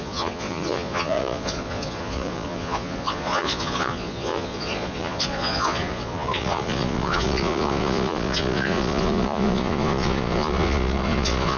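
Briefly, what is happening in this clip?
Close-up eating sounds: chewing and biting with many small sharp clicks and snaps, some of them from stink-bean (sataw) pods being split open by hand.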